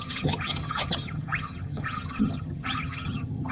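Water lapping and gurgling against the hull of a small boat, with scattered light clicks and knocks.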